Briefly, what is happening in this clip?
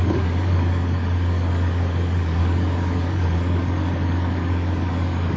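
Bobcat T595 compact track loader's 74 hp Doosan diesel engine running steadily as the machine drives on its rubber tracks.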